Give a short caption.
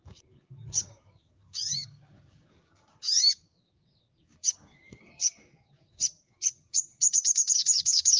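Caged sunbird (sogok ontong) singing hard.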